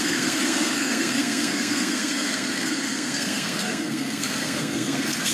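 Basketball arena crowd cheering steadily after a foul is drawn.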